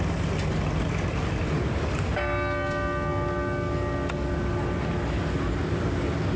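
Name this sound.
church bell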